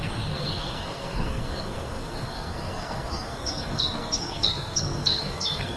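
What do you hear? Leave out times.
A songbird singing in a spring forest.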